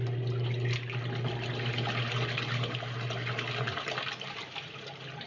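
Sharp ESW500 single-tub washing machine agitating a partly filled tub: the motor runs with a steady low hum while the pulsator churns the water, then the motor cuts out about three and a half seconds in and the water keeps swishing. The pulsator is struggling to turn.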